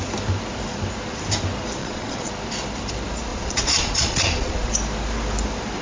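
Small hand tools working on a model bridge: faint scratching and light ticks, with a quick run of three sharper clicks about three and a half seconds in. A low steady hum sits underneath.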